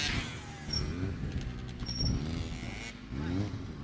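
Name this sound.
motorcycle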